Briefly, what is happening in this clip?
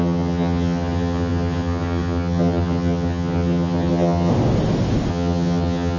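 Long rolling thunder from a thunderstorm, an unbroken low rumble that swells and eases several times.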